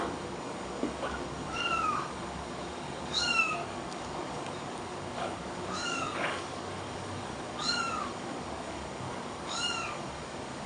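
Three-week-old kitten mewing: five short, high-pitched mews about two seconds apart, each rising then falling in pitch. A few sharp clicks, the loudest near the end.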